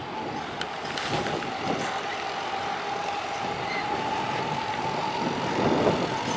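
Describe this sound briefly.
A steady machine whine holds one pitch over a wash of outdoor noise.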